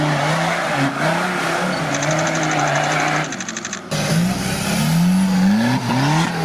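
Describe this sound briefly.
Modified off-road trial vehicle's engine revving hard, its pitch swinging up and down as its mud tyres spin and throw soil on a steep climb.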